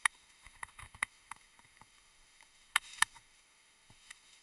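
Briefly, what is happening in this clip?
Close rustling and scuffing through dry leaves and rock, with many irregular sharp clicks and knocks from climbing rope and gear being handled.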